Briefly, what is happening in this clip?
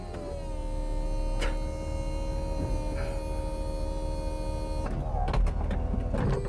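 Chevrolet SSR's power retractable hardtop lowering: an electric motor whines steadily as the tonneau cover lifts and the roof begins to fold.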